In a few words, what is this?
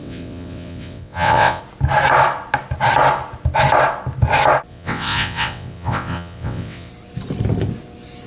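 knife chopping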